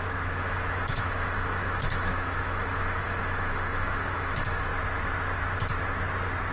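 Computer mouse button clicking about five times, each a short sharp click with a second or more between them, over a faint low hum.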